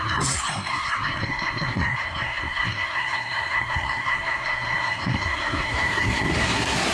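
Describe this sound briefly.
Level-crossing warning bells ringing steadily.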